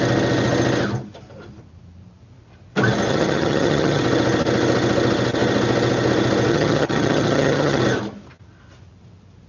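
Electric sewing machine stitching a seam in two runs: a short burst of about a second and a half, then after a pause a steady run of about five seconds. The motor rises quickly to speed at the start of each run and stops near the end.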